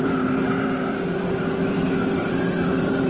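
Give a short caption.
Okuma MU-6300V 5-axis vertical machining center running during touch-probe measurement of a steel mold rather than cutting: a steady machine hum with two held low tones and a fainter higher whine.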